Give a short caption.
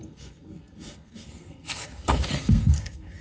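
Handling noise from a phone held close to the microphone: irregular rubbing and soft knocks.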